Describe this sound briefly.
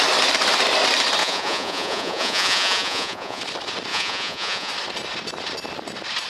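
Amtrak passenger train approaching and passing at speed: its locomotive horn sounds several blasts, a long one, a short one.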